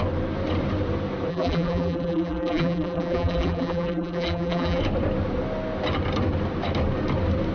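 Tigercat 234B knuckleboom log loader's diesel engine running steadily under hydraulic load as its grapple lifts logs off the deck, with repeated sharp knocks of logs clattering against each other.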